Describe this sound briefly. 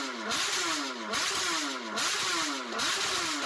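Motorcycle engine revved in repeated throttle blips, each rev falling away before the next.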